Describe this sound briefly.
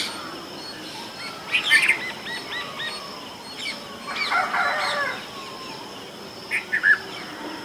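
Red-vented bulbuls calling.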